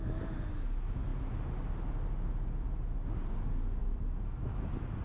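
Steady low rumble of a passenger ferry under way, its engine noise mixed with wind on the microphone.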